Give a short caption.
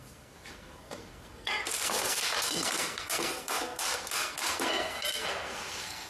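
Clinks and knocks of kitchen rubbish being handled: a small metal tin and packaging clattering over a full bin bag.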